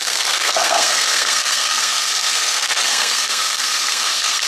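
Chopped white onion sizzling steadily in butter in a pot as fresh green beans are tipped in on top.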